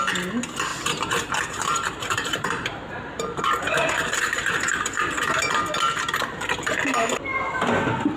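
Eggs and sugar being beaten by hand in a glass bowl, with a utensil clicking rapidly against the glass. The beating stops about seven and a half seconds in.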